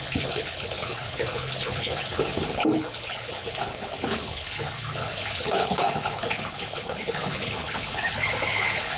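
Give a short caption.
Tap water running steadily into a sink while dishes are washed, with plates, cutlery and plastic baskets clattering.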